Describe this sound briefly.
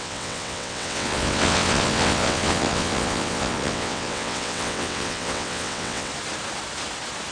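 Machine-harvested grapes, wet with juice, pour in a steady rush from a tipping trailer into a stainless-steel receiving hopper.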